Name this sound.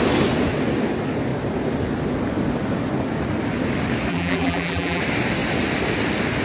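ocean waves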